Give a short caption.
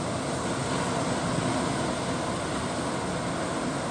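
Big ocean waves breaking and surf rushing, a steady wash of noise that swells a little a couple of times.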